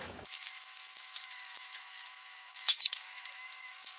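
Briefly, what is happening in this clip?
Small metal parts and hand tools being picked up and handled, giving light clicks and clinks.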